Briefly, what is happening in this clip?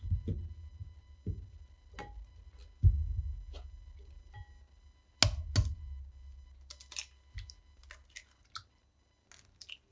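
Raw eggs knocked against a glass measuring jug and cracked open into it: a series of sharp knocks and cracks.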